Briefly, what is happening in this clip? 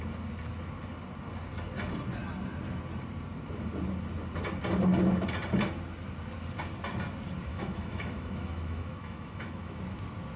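Hyundai hydraulic excavator's diesel engine running steadily while loading a dump truck.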